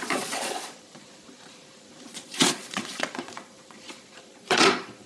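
Plastic cling wrap being pulled off its roll and handled, crinkling, with a few short crisp rustles; the loudest comes about five seconds in.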